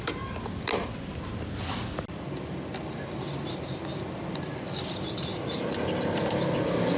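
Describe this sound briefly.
Sharp plastic and metal clicks and knocks, about half a dozen spread through, as the air filter housing and its linkage are pressed and fitted onto a small OHV four-stroke generator engine. A steady high insect drone runs behind.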